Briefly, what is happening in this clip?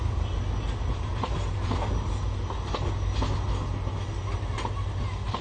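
Metre-gauge diesel-electric locomotive hauling a goods train slowly past.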